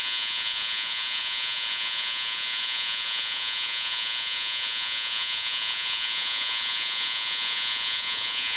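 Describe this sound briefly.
Handheld gas torch burning with a steady hiss as it melts sterling silver in a crucible.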